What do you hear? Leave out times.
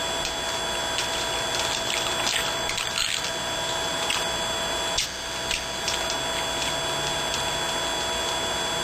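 A budgerigar pecking and chirping.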